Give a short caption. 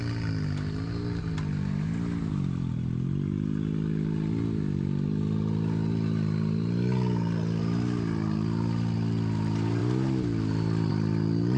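Can-Am Maverick X3's three-cylinder Rotax engine revving up and down repeatedly as the side-by-side crawls over rocks.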